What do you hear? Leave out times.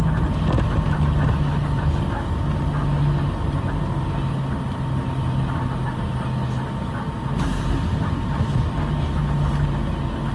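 City bus in motion heard from inside the cabin.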